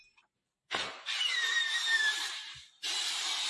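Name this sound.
air blow gun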